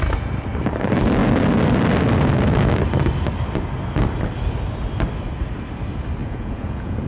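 Fireworks finale: a dense barrage of shell bursts and crackling for about two seconds, followed by two single sharp bangs about a second apart, then the rumble dying away.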